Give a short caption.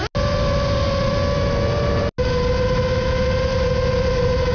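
FPV quadcopter's electric motors and propellers whining at a nearly steady pitch over a rush of prop wash and wind.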